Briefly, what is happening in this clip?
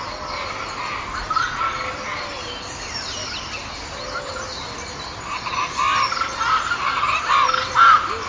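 Busy tropical rainforest dawn chorus: many birds chirping, whistling and calling over one another.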